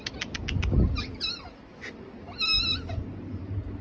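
Black-and-white domestic cat meowing: a short rising call a little over a second in, then a higher, wavering meow near the three-second mark. Before the first call comes a quick run of about eight sharp clicks.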